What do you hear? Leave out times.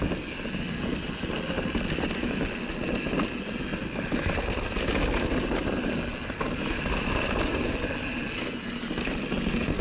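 Mountain bike riding down a dirt trail, heard close up from the rider's camera: a steady rush of tire and wind noise with frequent knocks and rattles as the bike runs over bumps.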